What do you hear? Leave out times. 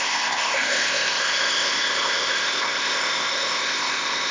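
Handheld heat gun running steadily to shrink heat-shrink tubing over bullet connectors: an even rush of hot air with a steady whine.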